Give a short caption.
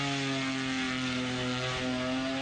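Holden VS Commodore ute's engine held at high revs through a burnout, the pitch rising and dipping slightly as the driver works the throttle, with the rear tyres spinning and smoking on the skid pad.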